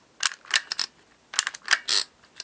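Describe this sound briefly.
Dymo M-8 handheld embossing label maker in use: the character wheel is clicked round to each letter and the handle squeezed to emboss it into plastic label tape, giving irregular runs of sharp plastic clicks and clacks.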